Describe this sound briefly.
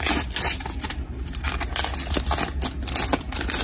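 Foil wrapper of a Panini Prestige football card pack being torn open and crinkled by hand.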